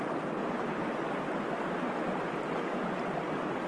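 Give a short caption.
Shallow mountain stream running steadily over a stony bed.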